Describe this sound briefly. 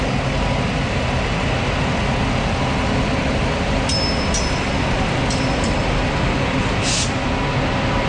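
Indian Railways WAG-9 electric locomotive and its freight wagons rolling slowly past: a steady rumble of wheels on rail with scattered sharp clicks.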